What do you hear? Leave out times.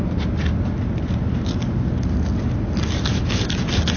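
Cordless drill with a twist bit boring through a carbon-fibre door skin.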